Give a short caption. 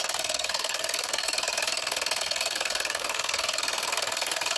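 Battery-powered toy fishing game running: its small motor whirring and the plastic ponds rattling as they turn.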